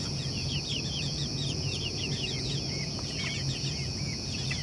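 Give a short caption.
Young chickens, about two months old, settling on their roost, peeping and trilling in many short, falling calls, with a steady high-pitched drone behind them.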